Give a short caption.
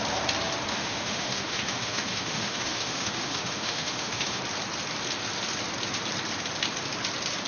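Steady rain ambience.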